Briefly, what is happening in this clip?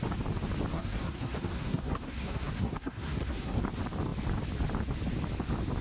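Heavy wind buffeting the microphone of a small boat under way, over the rush and splash of water along the hull.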